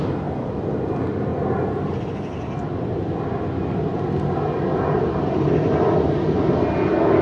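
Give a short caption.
Distant drone of two Class 66 diesel locomotives and their EMD two-stroke V12 engines approaching, growing steadily louder.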